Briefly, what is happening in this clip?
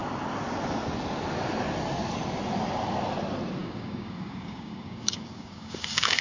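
A vehicle passing.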